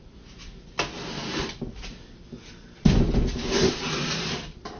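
A light click about a second in, then a sudden thump at about three seconds and nearly two seconds of scraping as a desktop 3D printer is turned and slid across a wooden tabletop.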